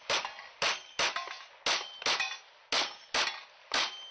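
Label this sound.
pistol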